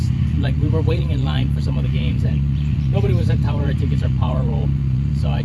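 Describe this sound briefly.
A man talking over a steady low hum from an idling car engine.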